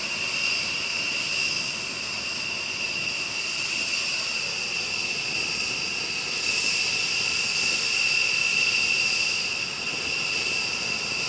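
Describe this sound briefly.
Jet engines of a B-1B Lancer running at idle on the ramp: a steady high whine over a broad rush of air.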